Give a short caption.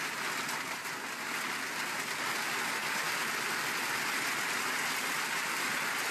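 Heavy monsoon rain pouring down on pavement and yard, a dense steady hiss that swells and eases slightly.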